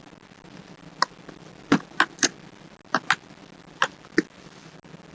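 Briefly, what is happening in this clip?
Computer keyboard keystrokes: about a dozen faint, separate key clicks at an irregular pace as a short line of code is typed.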